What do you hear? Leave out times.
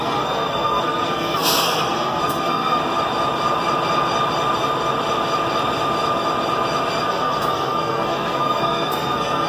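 EMD geep diesel-electric locomotives idling together: a steady engine drone with a high, even whine on top.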